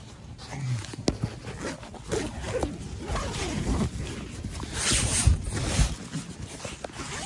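A tent zipper being pulled open in a run of short rasping strokes, mixed with the rustle of nylon tent fabric and sleeping gear being shifted.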